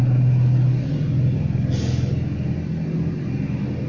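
A steady low mechanical hum, like a motor or engine running, loudest in the first second and then a little softer, with a brief soft hiss about two seconds in.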